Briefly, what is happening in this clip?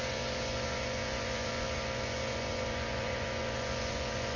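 Gravity-feed paint spray gun on a compressed-air hose spraying paint, a steady hiss.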